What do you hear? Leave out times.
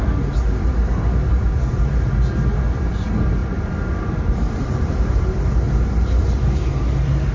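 Inside a Metrolink passenger coach in motion: the steady low rumble of the wheels on the track, with a steady hum of several pitches over it and a few short knocks along the way.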